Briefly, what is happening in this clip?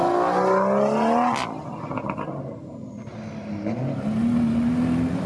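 Supercar engine accelerating hard, its pitch climbing and dropping back sharply at each upshift, several times over.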